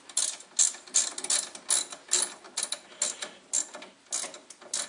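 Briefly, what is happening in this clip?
Socket ratchet wrench clicking in quick runs as the bolt holding the brake line bracket is run in.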